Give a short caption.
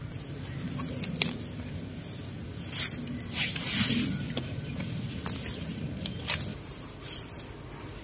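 Hands pulling carrots out of loose soil: the leafy tops rustle and the dirt scrapes and crumbles.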